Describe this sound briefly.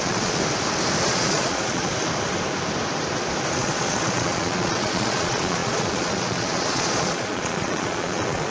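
Sea surf rolling and breaking onto a sandy shore: a steady rush of water that swells louder several times as waves break.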